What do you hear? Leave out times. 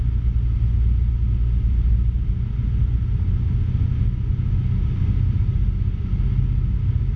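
Cessna 150's four-cylinder Continental O-200 engine and propeller running steadily in flight, mixed with wind rush over a camera mounted under the wing.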